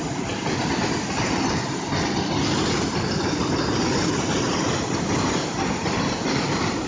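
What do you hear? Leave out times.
Fast-flowing river water rushing steadily over rocks, a loud continuous noise.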